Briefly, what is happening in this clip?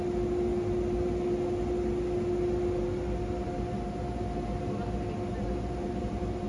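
ShopBot CNC router running, with a steady machine hum made of two held tones over a low rumble.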